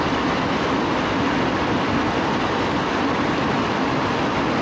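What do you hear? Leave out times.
Steady rushing of a fast mountain creek running over rapids.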